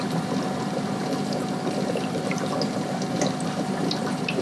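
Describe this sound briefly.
Aquarium sponge filter bubbling and trickling steadily, with a faint steady hum and scattered small pops from the bubbles.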